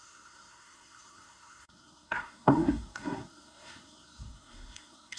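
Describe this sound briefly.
Soft handling sounds as spring onion stalks and ginger slices are arranged on a whole fish on a plate.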